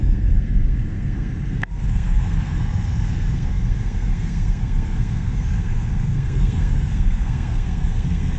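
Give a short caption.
Steady low rumble of road and engine noise heard from inside a moving car.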